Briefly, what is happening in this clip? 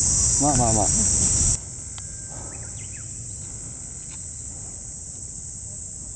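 Steady, high-pitched drone of cicadas that runs throughout.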